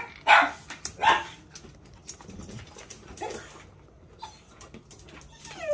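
A 13-year-old dog barking, with two loud short barks about half a second and a second in and a softer one later.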